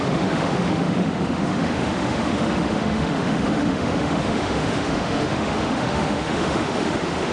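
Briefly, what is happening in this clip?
Ryko SoftGloss XS 2 rollover car wash running: spinning brushes scrubbing a car under water spray, a steady rushing wash noise.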